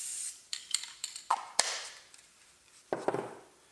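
Aerosol spray paint can hissing as paint is sprayed onto cardboard, cutting off about half a second in. Then a few sharp clicks and knocks as the metal can is set down on the plywood bench, and a short rustle about three seconds in.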